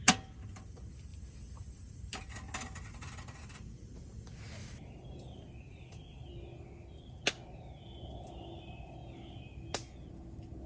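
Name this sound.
wood stove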